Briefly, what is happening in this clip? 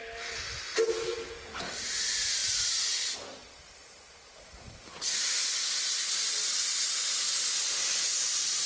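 Steam tank locomotive (C12 66) venting steam from its cylinder drain cocks as it starts to move.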